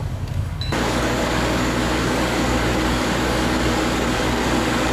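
A brief metallic clink of chain links being handled. About a second in, a steady loud rushing noise with a low hum takes over: an engine running.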